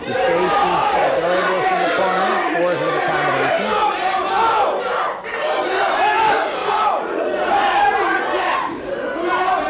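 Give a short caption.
Boxing crowd shouting and yelling, many voices at once.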